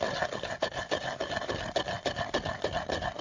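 Long wooden pestle grinding a coarse paste of almonds, poppy seeds, spices and sugar in a terracotta bowl: rapid, irregular rubbing and scraping strokes, several a second, with a couple of heavier knocks near the end.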